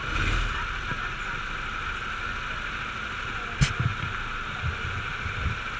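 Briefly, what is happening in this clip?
Go-kart engines idling steadily.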